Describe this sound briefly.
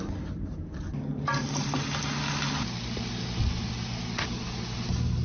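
Food preparation with a kitchen knife: a quick run of sharp clicks and taps as it cuts through tomatoes onto a glass tabletop.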